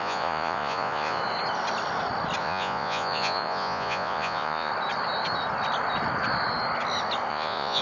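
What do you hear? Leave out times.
Many short, high bird chirps and calls over a steady rushing background noise, with a constant thin high tone throughout.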